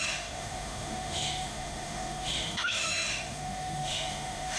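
Sulphur-crested cockatoos giving short harsh screeches, one at the start, a louder one about three seconds in and another near the end, with softer hissing calls between. A steady faint hum runs underneath.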